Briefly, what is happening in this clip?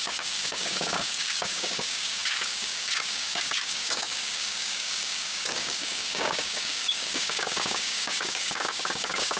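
Sausage frying in hot olive oil in a stainless steel pot, a steady sizzle. Over it come frequent sharp, irregular knocks of a knife chopping onion and mushrooms on a cutting board.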